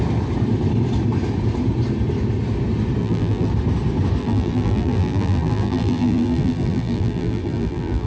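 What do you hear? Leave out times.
Express train's LHB coaches rolling past at speed: a steady rumble of steel wheels on rail with a clickety-clack over the rail joints.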